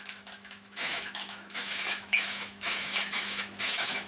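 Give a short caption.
Aerosol spray-paint can hissing.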